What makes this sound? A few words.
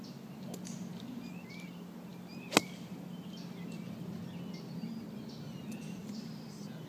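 golf club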